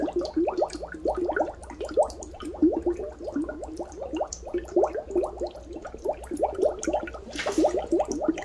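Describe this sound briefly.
Dry ice bubbling in the water of a toilet bowl as it turns to gas: a steady, fast, irregular stream of small popping bubbles.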